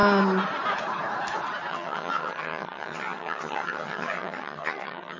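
Live audience laughing together at a stand-up comedian's punchline, a steady wash of laughter that holds for several seconds.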